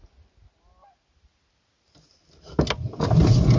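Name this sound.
goose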